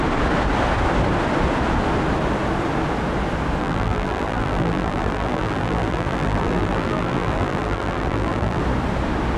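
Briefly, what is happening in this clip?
Steady rushing of the 9/11 Memorial reflecting pool's waterfalls, water pouring down the walls into the pool, swelling louder a couple of times.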